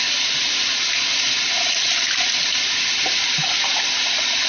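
Kitchen faucet running a steady stream of water into a can of black beans and a mesh strainer as the beans are rinsed, with a few light taps.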